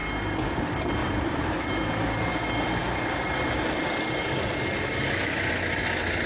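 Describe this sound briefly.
Railway level-crossing bell ringing in steady, evenly spaced strokes while the crossing barriers lower.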